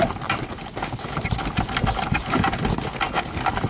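Coiled radio control cables being handled and tugged inside a cardboard box, making irregular knocks, taps and rustling.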